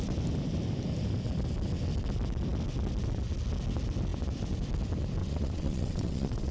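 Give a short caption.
Heavy wind noise on a microphone travelling fast down a road, a steady low rush.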